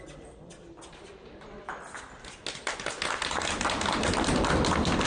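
Hoofbeats of a Highland pony pulling a carriage over the arena surface. There is a rapid, uneven run of knocks that grows louder from about two seconds in as the pony comes closer.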